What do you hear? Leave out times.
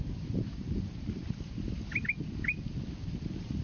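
Male black-crested bulbul calling with short, sharp notes, mostly in quick pairs.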